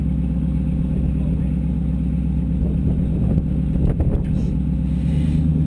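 Vehicle engine idling steadily, with a few knocks about four seconds in.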